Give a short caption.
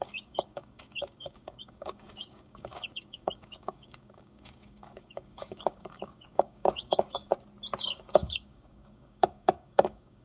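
Barnyard-mix chicks peeping: short, high calls that come in busy clusters, over frequent light taps and rustling as they peck and scratch in pine shavings.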